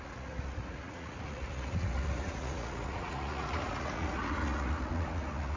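Town street ambience: traffic rumble with a vehicle passing about four to five seconds in, and wind buffeting the microphone.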